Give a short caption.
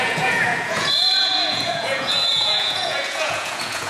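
Basketball dribbled on a hardwood gym floor amid players' and spectators' shouting and chatter, all echoing in a large gym hall.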